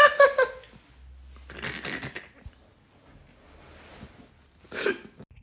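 A person's voice: a short exclaimed cry at the start, then a few breathy bursts of laughter, the sharpest near the end.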